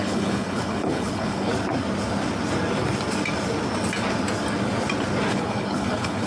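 Metal chopsticks clinking and tapping against bowls and the hot pot: a few separate sharp clinks, the loudest cluster right at the start and lighter taps spread through the rest, over a steady low hum.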